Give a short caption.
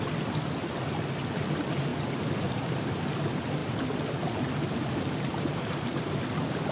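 The Virgin River flowing: a steady, even rush of moving water that does not change.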